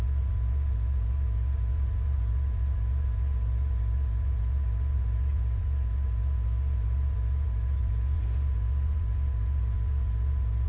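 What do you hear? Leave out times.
Off-road vehicle engine running at a steady idle: a constant low rumble with a faint steady whine above it.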